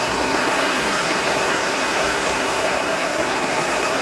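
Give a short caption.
Myford MG12-HA hydraulic cylindrical grinder running with its hydraulics on: a steady machine hum and hiss from the motors and hydraulic pump, with a faint whine.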